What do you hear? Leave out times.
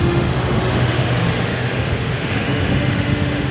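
Bus engine and road and wind noise at highway speed, heard at an open window of the moving bus.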